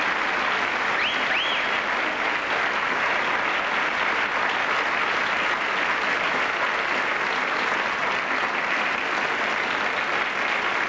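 Theatre audience applauding steadily as a guest star walks on stage, with two short whistles from the crowd about one and a half seconds in.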